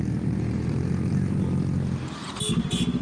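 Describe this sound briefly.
Several sport motorcycles with aftermarket exhausts revved hard while standing, one after another, beginning with a Kawasaki ZX-14's inline-four through a Brock's Performance exhaust. Quick rising and falling rev blips.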